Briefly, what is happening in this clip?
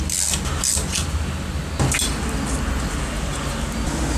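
Hand disassembly of an old Makita electric groove cutter's handle and switch: metal parts and screws clink and knock on the workbench.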